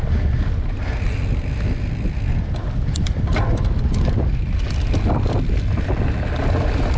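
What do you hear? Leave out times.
Wind buffeting the microphone of a camera riding along on a cross-country mountain bike, over a steady low rumble from the ride, with scattered clicks and knocks from the bike.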